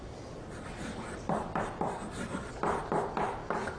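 Chalk writing on a blackboard as an equation is written out, heard as short, sharp taps and strokes: three close together about one and a half seconds in, then four more near the end.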